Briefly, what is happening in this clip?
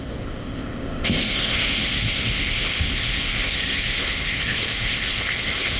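A series of quick plastic clicks and knocks as a wall-mounted soap dispenser is pumped.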